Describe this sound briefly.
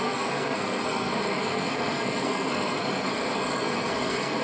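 Steady road and wind noise of a moving vehicle heard from inside.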